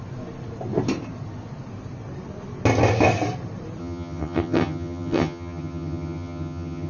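Kitchen utensils and cookware knocking: a light knock about a second in, a short rattling clatter around three seconds, then three sharp clinks in quick succession, the last two loudest.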